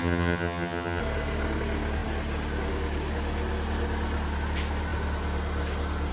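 MG TF 135's mid-mounted 1.8-litre K-series four-cylinder engine idling steadily, ticking over okay.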